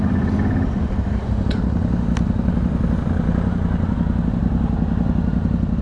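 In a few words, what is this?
ATV engine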